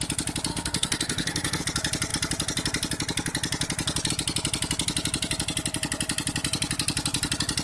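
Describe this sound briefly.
Diesel engine of a tubewell running steadily at a constant speed as it drives the water pump, with water gushing from the outlet pipe and splashing into a concrete tank.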